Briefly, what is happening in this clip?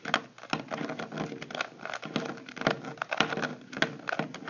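A 3x3 Rubik's Cube being turned quickly by hand, alternating top-layer and middle-slice turns: a continuous run of irregular plastic clicks and clacks.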